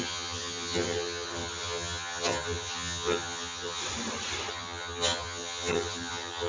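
Wooden rolling pin rolling out poori dough on a stainless steel plate, with about six short clacks of the pin against the metal over a steady faint hiss.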